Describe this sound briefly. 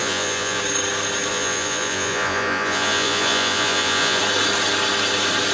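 Metal lathe running while a boring bar cuts the inside of an aluminium ring.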